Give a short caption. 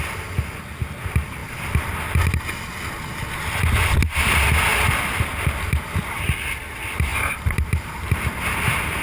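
Snowboard sliding and scraping over slushy, rutted spring snow, heard from a camera mounted on the rider: a steady hiss of snow and wind with many low thumps as the board chatters over the bumps, and a few sharper knocks along the way.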